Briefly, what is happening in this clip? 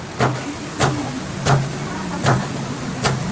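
Kitchen knife slicing bundled sweet potato tops (kamote leaves and stems) on a wooden cutting board, each stroke a crisp knock of the blade on the board.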